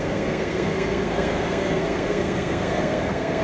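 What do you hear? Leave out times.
Go-kart engine under load.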